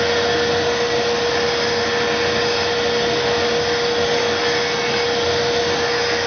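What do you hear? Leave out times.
Lathe running with a steady hum while a turning gouge cuts the spinning blank, throwing off shavings; a high hiss of the cut comes and goes in bouts as the tool is worked along the piece.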